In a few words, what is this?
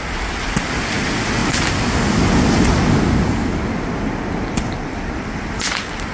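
firework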